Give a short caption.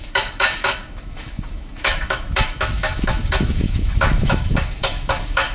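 Electric arc welding on a small steel box: dense, rapid crackling and sizzling in several runs with short breaks between them.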